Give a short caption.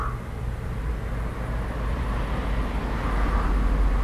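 A crow cawing in short, harsh caws.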